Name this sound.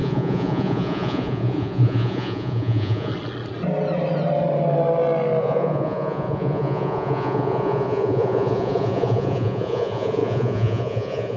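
propeller aircraft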